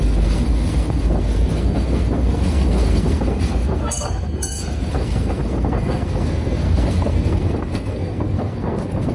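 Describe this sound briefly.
Historic 1926 tram car running through a concrete tunnel, a heavy low rumble of wheels on rails.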